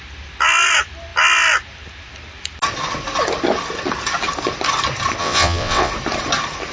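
A crow calls twice, two loud caws close together. From about two and a half seconds in, faint scraping and knocking as a bucket is drawn up a well by rope.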